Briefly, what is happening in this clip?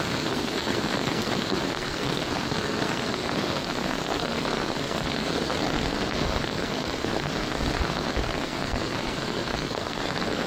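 Steady rain falling on an umbrella held just overhead and on the wet road around it, an even, unbroken sound of dense drops.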